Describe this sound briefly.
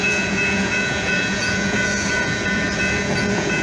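Freight train of tank cars rolling past at a level crossing, with steady wheel noise and faint regular clicks from the rail joints. Several steady tones sound over it throughout, which fits the crossing bell ringing while the signals are active.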